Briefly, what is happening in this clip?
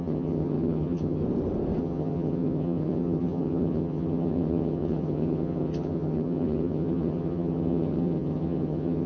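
Steady low roar inside the cabin of an Airbus A320 in descent, engine and airflow noise heard at a window seat over the wing.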